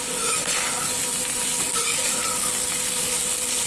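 Boiled potato cubes sizzling in hot oil in a kadhai while a slotted spatula stirs them, mixing in the spice powders. A sharp knock of the spatula against the pan comes about half a second in, with a few fainter scrapes later.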